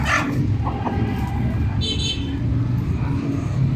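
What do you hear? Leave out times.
Domestic chickens feeding.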